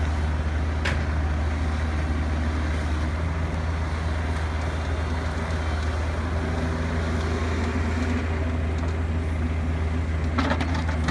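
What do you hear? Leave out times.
Diesel engine of a Kubota mini excavator running steadily under load as it digs dirt, a low drone throughout.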